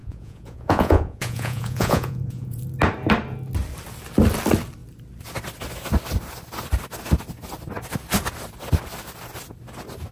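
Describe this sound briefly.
Food being packed into a foil-lined insulated cooler bag on a stone countertop.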